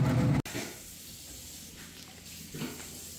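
Steady whirring hum of a pellet smoker running, which cuts off abruptly about half a second in. Quiet indoor room tone follows, with one faint bump.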